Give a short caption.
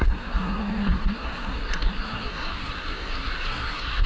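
Wind buffeting a helmet-mounted action camera sealed in its waterproof case, heard as a muffled, gusty low rumble, over a steady hiss of bicycle tyres on wet road in the rain.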